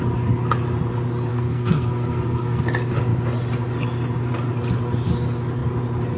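A person eating fried chicken and rice by hand: soft chewing and squishing with scattered small clicks of fingers on the plate, over a steady low hum.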